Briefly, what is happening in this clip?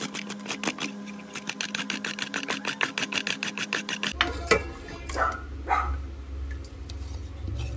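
Carrot grated on a flat round stainless-steel grater.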